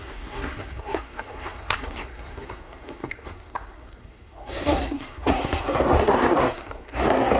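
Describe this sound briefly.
Close-up eating sounds from people eating spicy noodles with crisp young radish kimchi and boiled pork: chewing, biting and crunching, with small clicks of chopsticks on bowls.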